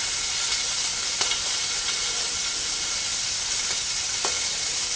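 King scallops frying in hot olive oil in a non-stick frying pan, with freshly added chopped garlic and chilli: a steady sizzle with a few faint pops.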